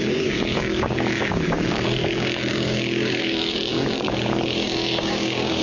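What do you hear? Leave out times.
Racing powerboat engines running out on the water, a steady multi-toned engine note whose pitch shifts and dips as the boats pass.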